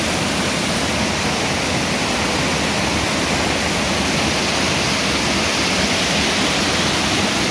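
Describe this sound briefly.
Water spilling over a stepped concrete weir into a pool: a steady, unbroken rush.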